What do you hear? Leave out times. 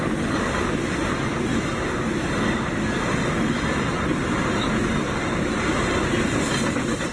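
Container freight train rolling across a level crossing.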